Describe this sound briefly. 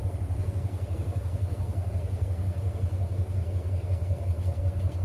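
Panasonic 16 kg top-load washing machine in its spin cycle, the drum full of sheets spinning at about 590 RPM: a steady low hum.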